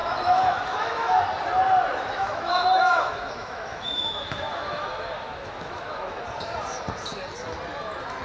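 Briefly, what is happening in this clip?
Gym game noise in a large echoing hall: many spectators talking and calling out at once.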